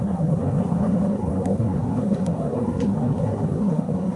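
Graham Forge 100,000 BTU propane burner running a gas forge at full fire: a steady low rushing of the burner flame, with a few faint ticks.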